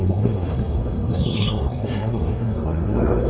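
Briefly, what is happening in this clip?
Steady high-pitched insect drone, like crickets.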